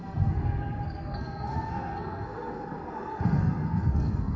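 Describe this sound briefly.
Badminton play in a large sports hall: rackets hitting the shuttlecock and court shoes squeaking on the wooden floor, with several low thuds, all echoing in the hall.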